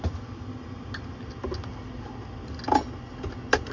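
Several sharp plastic clicks of control buttons being pressed on a CNC machine's VFD and controller while it powers up, spaced irregularly with the loudest two near the end, over a steady low hum from the machine's running fans.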